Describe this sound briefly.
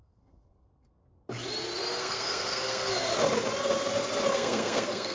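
Combination belt and disc sander running steadily with a low hum as an oak block is sanded on the belt. After a short gap, a Festool Domino joiner runs, its motor pitch dipping and rising as it cuts loose-tenon mortises in the oak.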